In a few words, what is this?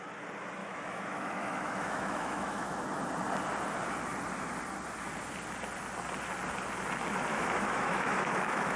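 car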